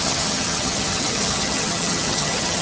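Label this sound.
sizzling patty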